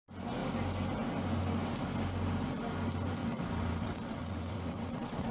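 Stick (shielded metal arc) welding on a steel pipe flange: the arc crackles and sizzles steadily, with a low hum underneath that comes and goes. It cuts in suddenly a moment after a brief silence.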